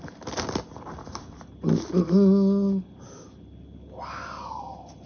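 Handling and rustling of a mailed package as it is being opened, with scattered clicks and a short tearing sound that falls in pitch near four seconds in. The loudest thing is a steady-pitched sound lasting about a second, starting about one and a half seconds in.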